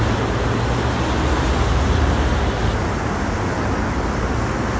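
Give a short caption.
Busy street traffic: cars and other vehicles passing in a steady mix, with a continuous low rumble.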